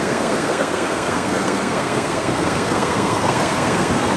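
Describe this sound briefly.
Fast river water rushing over rocks, a steady rush.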